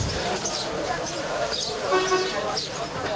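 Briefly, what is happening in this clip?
Men's voices talking in conversation, not the narrator.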